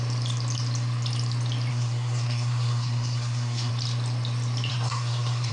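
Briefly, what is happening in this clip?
Water dripping and trickling in small clay channels.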